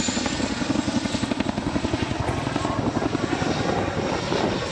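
Helicopter flying past with a loud, rapid, rhythmic beat of rotor blades.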